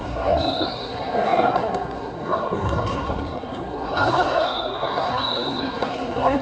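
Family badminton rally in a large gym hall: rackets popping against the shuttle in scattered sharp hits, short high squeaks of sneakers on the wooden floor, and players' voices echoing around the hall.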